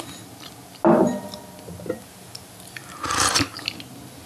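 Gong fu tea tasting at the table: a ceramic cup or lid knocks down sharply about a second in and rings briefly, then comes a noisy slurp of tea a little after three seconds.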